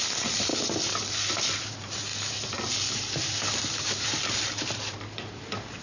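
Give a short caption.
Chopped onion sizzling in hot vegetable oil in a stainless steel saucepan while a wooden spoon stirs it, with irregular small knocks and scrapes of the spoon against the pan.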